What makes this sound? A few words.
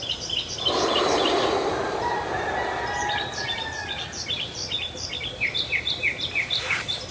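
bird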